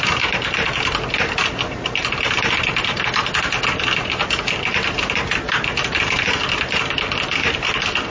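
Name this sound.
keyboard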